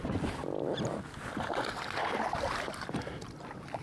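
Irregular knocks and clatter of handling in a bass boat as a bass is landed and brought aboard.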